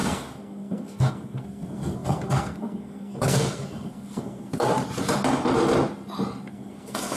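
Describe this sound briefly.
Cheese being grated by hand on a stainless steel box grater into a plastic bowl: a series of irregular rasping strokes of uneven length.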